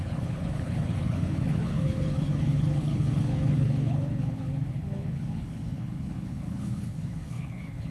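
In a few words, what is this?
traffic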